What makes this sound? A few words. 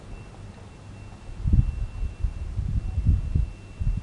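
microphone buffeting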